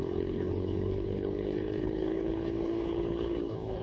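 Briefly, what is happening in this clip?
Turbocharged Predator 212 single-cylinder engine on a mini bike running under load on a ride. Its pitch repeatedly climbs as the throttle is opened and drops back when it is eased off.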